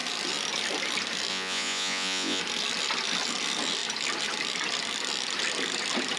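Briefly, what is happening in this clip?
Fishing reel being wound in: a steady mechanical hiss with many scattered light clicks.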